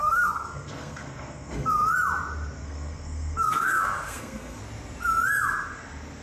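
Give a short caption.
A cuckoo calling.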